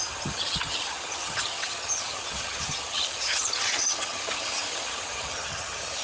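Tree swallows in flight giving scattered faint, high chirps, a few together about four seconds in, over a steady high insect trill.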